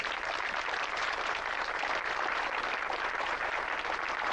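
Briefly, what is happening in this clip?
A crowd applauding.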